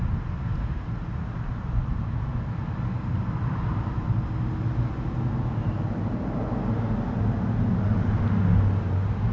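Road traffic noise, with a vehicle's engine hum that builds up in the second half.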